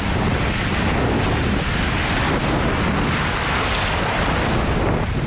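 Wind buffeting the microphone with a constant low rumble, over ocean waves washing against a rocky shore.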